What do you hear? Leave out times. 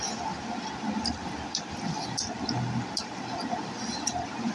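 Eating rice by hand from a ceramic plate: fingers mixing and scooping the rice.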